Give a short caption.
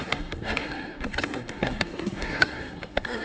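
A hiker breathing hard while walking, with many irregular footstep scuffs and clicks on the trail.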